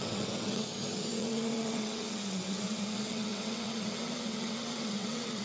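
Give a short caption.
Turbocharged engine of a John Deere super/pro stock pulling tractor running hard under load.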